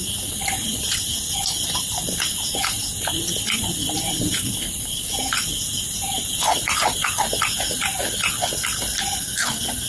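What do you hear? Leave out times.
Close-miked chewing and lip-smacking of a person eating rice and pork by hand.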